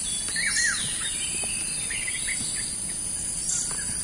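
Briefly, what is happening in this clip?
Birds calling.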